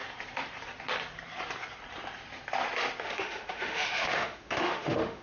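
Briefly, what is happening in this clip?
A small cardboard product box being opened and handled by hand, and a hairbrush drawn out of it: scattered taps, scrapes and rustles.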